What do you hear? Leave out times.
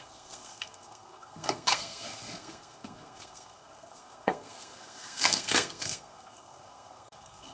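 Kitchen handling sounds as raw yellowtail fillets are moved about on a plastic cutting board: soft rubbing and shuffling, with scattered sharp knocks and clacks of the board and utensils.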